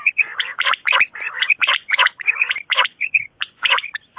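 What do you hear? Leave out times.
Common quail calling.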